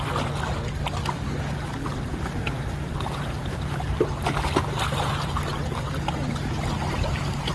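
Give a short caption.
A steady low hum under a constant rushing noise.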